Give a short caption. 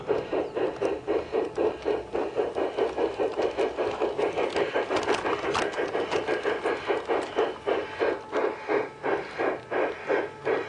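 LGB Mallet G-scale model steam locomotive running with a fast, even steam chuff.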